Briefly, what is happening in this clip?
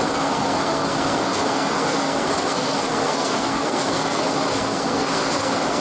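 Testex TY360A/B motorized wrap reel running, its hexagonal reel spinning steadily as it winds yarn into a skein: a steady rushing noise over a steady low hum.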